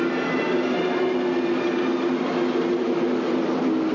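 A steady, even drone of several sustained low tones over a rumbling hiss, mechanical in character.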